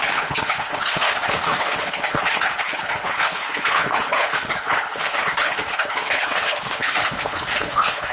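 Hailstones pelting an asphalt road during a storm: a dense, irregular patter of many small sharp impacts.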